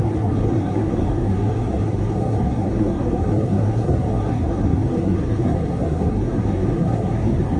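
Steady, loud low rumble of a vehicle in motion, unchanging throughout.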